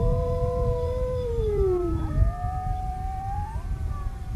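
Several grey wolves howling together in a chorus of long, overlapping howls at different pitches. About halfway through, the deepest howl slides down while a higher voice rises. A low rumble runs underneath.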